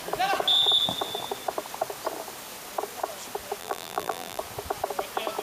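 A referee's whistle blown once, a single shrill blast of just under a second about a second in, right after a brief shout; faint scattered voices and knocks otherwise.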